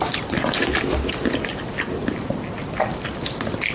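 A person chewing a mouthful of food, with many small, sharp wet clicks and smacks.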